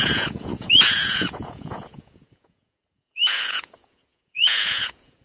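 Black-winged kite calls: four harsh, raspy screeches, each opening with a short rising whistle. The first two come close together over low rustling, and two more follow about a second apart after a short pause.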